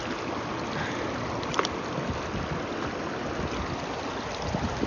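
Shallow stream running steadily over a cobble bed, with a hand splashing into the water to pick up a rock. One short sharp click about two seconds in.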